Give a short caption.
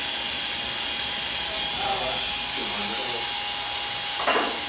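Electric hair clippers running with a steady high buzz while shaving the nape of the neck. Faint voices can be heard behind it.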